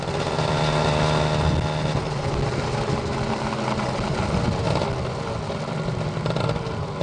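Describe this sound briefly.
Kawasaki Ninja RR motorcycle engine running under way.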